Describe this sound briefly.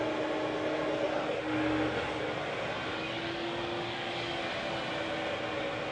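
Hand-held hair dryer blowing steadily during a round-brush blow dry, its motor hum shifting slightly in pitch now and then.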